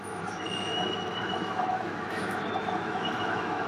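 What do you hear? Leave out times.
Steady background noise in a room, with a few faint high whistle-like tones coming and going.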